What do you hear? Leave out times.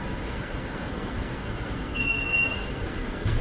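Utsunomiya Light Rail tram running, heard from inside the car as a steady low rumble.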